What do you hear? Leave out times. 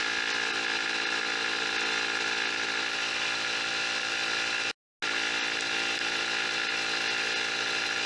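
A Mash Fifty's 50 cc single-cylinder engine running under way, heard from the rider's seat. It pulls up through the gears.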